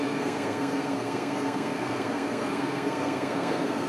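Steady hum of a Blanchard rotary surface grinder's motors running, a low drone with a faint higher tone held throughout.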